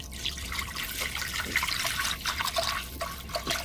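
A thin stream of water poured from a jug into an aluminium pressure cooker, trickling and splashing faintly as it hits the pot bottom and pools around the meat.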